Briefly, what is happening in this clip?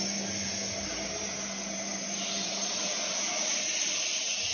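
Briquette-making machinery running: a steady motor hum under a hiss that swells several times.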